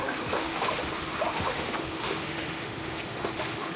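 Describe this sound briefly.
Swimming-pool water lapping and trickling, with small splashes from swimmers moving in it, over a faint steady hum.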